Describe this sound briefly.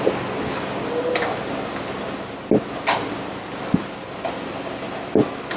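Tambour hook piercing and pulling back through fabric stretched taut on an embroidery frame: irregular faint clicks and ticks, two of them sharper, over near-silent room tone.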